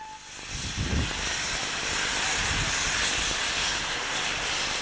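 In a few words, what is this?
steam locomotive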